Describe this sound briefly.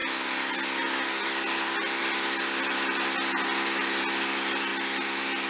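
Kärcher K2 electric pressure washer running with its lance spraying: a steady motor-and-pump hum under the hiss of the water jet, with no pulsing, a sign the leak and pulsing fault is cured.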